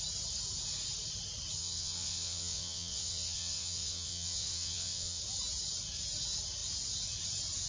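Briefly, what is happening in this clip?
Steady high-pitched insect drone, a continuous thin whine over a hiss, with a low rumble underneath.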